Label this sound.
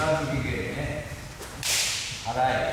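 karate gi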